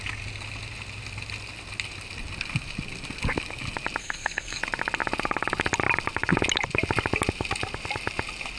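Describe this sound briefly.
Water gurgling and sloshing as picked up by a camera underwater.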